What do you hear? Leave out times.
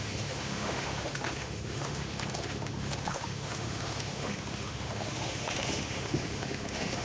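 Shallow seawater sloshing and splashing around a person wading and bathing among rocks, with a steady low hum underneath.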